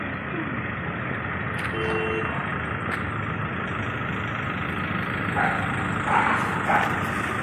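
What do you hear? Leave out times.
Steady background hum of a quiet city road at night.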